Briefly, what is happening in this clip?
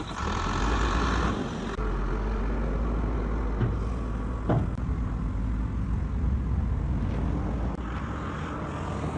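Shantui crawler bulldozer's diesel engine running steadily under load as it pushes a blade of dirt.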